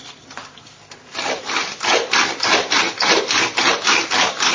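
Pepper mill grinding in quick repeated twists, about four rasping strokes a second, starting a little over a second in.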